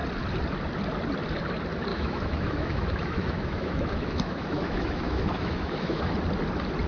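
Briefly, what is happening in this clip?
Shallow creek water rushing steadily over stones, with a low wind rumble on the microphone.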